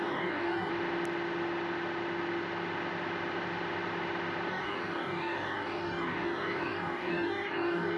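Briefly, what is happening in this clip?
Microwave oven running with a steady, loud hum from inside the oven cavity.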